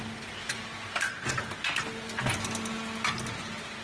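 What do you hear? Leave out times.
SPM-130 injection moulding machine running a cap-moulding cycle.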